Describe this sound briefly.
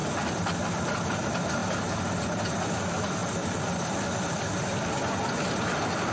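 Two-foot-gauge electric locomotive running along the track, heard from its cab: a steady, unbroken running noise of motors and wheels on rail.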